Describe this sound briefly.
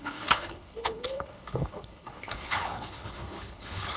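Scissors snipping through paper card in a series of short, quiet cuts, straightening a crooked edge.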